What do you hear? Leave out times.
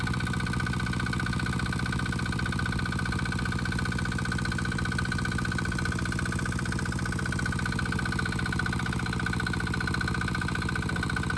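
Small engine of a water pump running steadily at an even speed.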